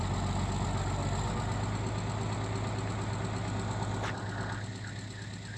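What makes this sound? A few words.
tractor engine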